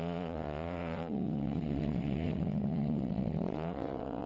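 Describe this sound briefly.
Yamaha motocross bike's engine, ridden hard around a dirt track: its pitch climbs and drops again and again as the throttle is opened and shut.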